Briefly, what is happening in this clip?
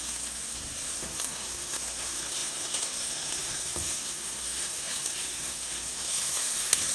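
Scrambled eggs with cherry tomatoes and greens sizzling steadily in a nonstick frying pan as they are stirred with a silicone spatula, with a few light taps and scrapes of the spatula.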